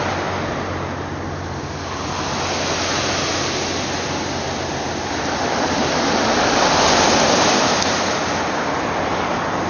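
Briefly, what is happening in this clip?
Small waves breaking and washing up a pebble beach, the surf swelling and falling back in slow surges.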